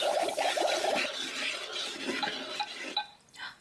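Plastic wand stirring fizzing liquid in a Magic Mixies toy cauldron: a busy scraping, fizzing sound for about the first second, then fading. Near the end come a few light taps from the cauldron, its signal that the stirring step is done.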